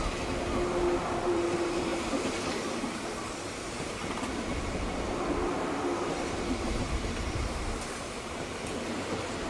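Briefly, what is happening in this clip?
Electric train running on the rails: wheel and track rumble with clickety-clack.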